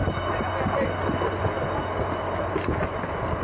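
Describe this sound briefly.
Electric bike rolling over a concrete road.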